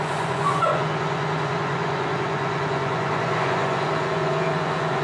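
Fire truck engine running steadily, with a brief squeak about a second in.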